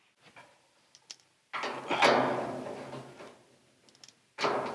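Steel shed door panel rattling and booming as it is moved on its frame, twice: a sudden sheet-metal rumble nearly two seconds in that dies away over a second or two, and another near the end. Faint light ticks come before them.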